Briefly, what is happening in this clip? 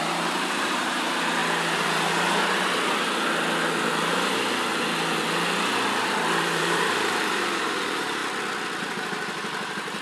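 Homemade band sawmill running at cutting speed with no log in it.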